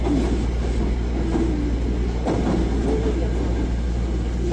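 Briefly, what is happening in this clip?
Hankyu 1000 series electric train running between stations, heard from inside the car: a steady low rumble of wheels on rail with frequent sharp clicks and wavering rail noise.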